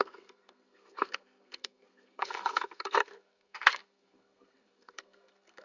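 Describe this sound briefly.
Irregular metal clicks, clinks and short scrapes of screwdrivers working on the screws of an old electric hand planer's housing and being set down on a wooden bench.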